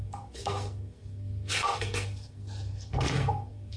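Plastic plant pots knocking and scraping against each other as they are handled and nested: about four separate knocks, the loudest about three seconds in.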